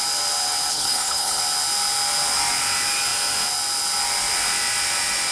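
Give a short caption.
Steady drone of a running machine motor.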